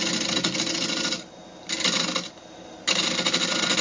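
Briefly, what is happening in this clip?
Bowl gouge cutting a spinning honey locust bowl blank on a wood lathe at about 860 rpm: a loud, rapid, chattering rasp, because the uneven half-log blank is cut only in places on each turn.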